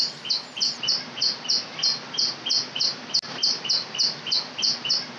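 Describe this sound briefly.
A wild bird calling.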